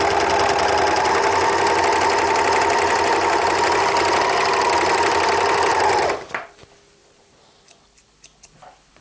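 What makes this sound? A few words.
overlocker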